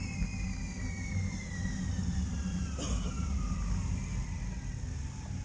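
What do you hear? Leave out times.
Wind rushing over the microphone and tyre rumble from a road bike riding at speed, steady throughout.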